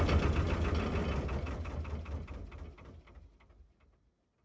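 Narrowboat's diesel engine running with a steady, rapid beat, fading out over about four seconds to silence.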